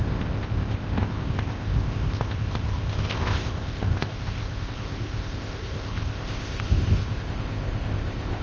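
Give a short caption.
Steady rain hissing.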